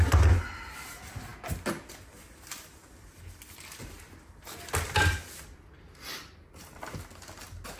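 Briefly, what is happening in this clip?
Unpacking a large cardboard shipping box of plastic-wrapped YAW3 motion simulator parts: plastic wrap rustling and crinkling, cardboard flaps moving, and several dull thumps.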